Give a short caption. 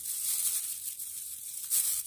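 Thin plastic shopping bag crinkling and rustling, in an irregular crackle, as a hand grabs and handles it.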